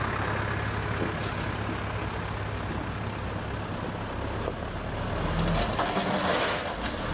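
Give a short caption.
Mitsubishi Fuso dump truck's diesel engine running steadily while it powers the hydraulic hoist to raise the tipper body and dump a load of gravel.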